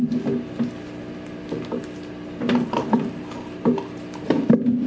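Utensils stirring and scraping slime in plastic cups, with irregular clicks and knocks of the stirrers against the cup sides and a wet squish of slime being worked.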